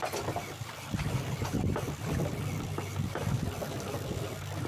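Fishing boat's engine running with a steady low hum, with wind on the microphone and short irregular swishes and knocks over it.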